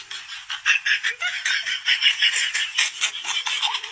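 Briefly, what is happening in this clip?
A person giggling and laughing in quick, pulsing bursts that sound thin.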